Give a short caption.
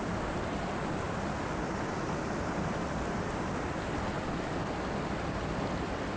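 Rushing water of a small rocky stream tumbling through riffles and cascades, a steady, even rush.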